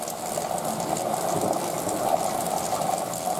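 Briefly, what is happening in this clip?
Aquarium water circulation: a steady rush of running water with a pump-like mechanical hum underneath, unchanging throughout, with one or two faint soft knocks.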